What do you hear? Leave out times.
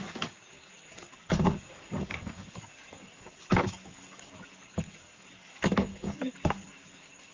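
A small plastic bottle being flipped and landing on a hard surface: a series of sharp knocks.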